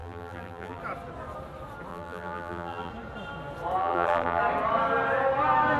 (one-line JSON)
{"title": "Multiple Adhan calls in the golden horn", "date": "2010-02-10 15:12:00", "description": "I stopped to record a noisy flute sound when suddenly many Adhan calls broke out", "latitude": "41.01", "longitude": "28.97", "altitude": "60", "timezone": "Europe/Tallinn"}